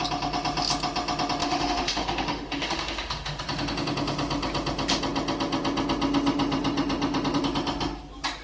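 JCB backhoe loader's diesel engine working hard with a rapid, even pulse while its raised bucket pushes at the top of a brick wall, with a few sharp knocks early on. It grows louder from about four seconds in and drops off shortly before the end.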